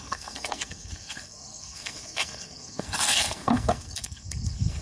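A few light knocks and clicks, then a short loud scrape a little after three seconds in as a steel scoop digs cooked rice out of a plastic bucket.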